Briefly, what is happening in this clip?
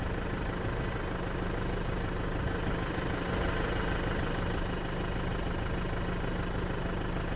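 Tractor's diesel engine idling steadily close by, with a couple of brief sharp clicks.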